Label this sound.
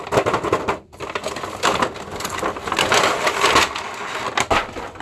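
plastic packaging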